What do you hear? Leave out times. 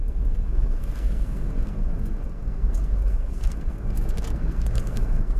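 Car engine and road noise heard from inside an SUV's cabin as it drives slowly along a rough narrow road.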